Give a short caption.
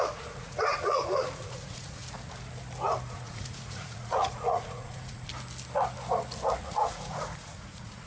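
Dog barking in quick runs of two to five sharp barks with pauses between, over a faint steady low hum.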